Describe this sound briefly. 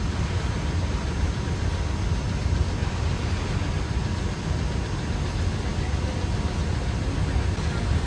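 A steady low rumble of indoor ice-rink background noise.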